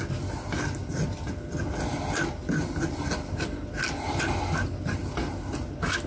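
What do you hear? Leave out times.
Wooden spoon scraping and pressing a thick puréed sauce through a stainless steel mesh sieve.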